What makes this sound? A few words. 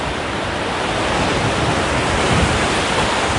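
ocean waves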